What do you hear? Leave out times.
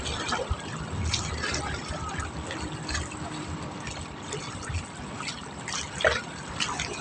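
Small waves lapping against shoreline rocks: faint, irregular splashes and drips of sea water.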